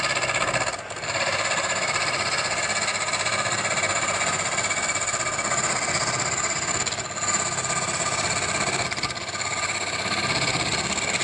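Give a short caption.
Wood lathe running while a hand-held turning chisel cuts into the spinning wooden cylinder: a continuous, loud scraping hiss of the cut over the motor's low hum. The cutting noise breaks off briefly a few times where the tool eases off the wood.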